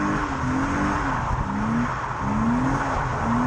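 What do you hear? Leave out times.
BMW E36's M50B30 stroker straight-six being revved hard over and over.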